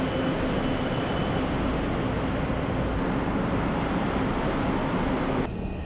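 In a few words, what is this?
vehicle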